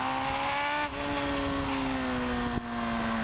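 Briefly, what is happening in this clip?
Kawasaki ZX-10R inline-four engine, heard from on board at track speed, with wind rushing over the fairing. The revs rise and fall continuously.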